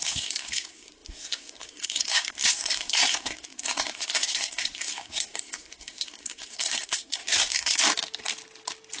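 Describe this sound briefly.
Crinkling of a fistful of torn-open foil trading-card pack wrappers, coming in irregular bursts with several sharp crackles, while cards are handled. A faint steady hum runs underneath.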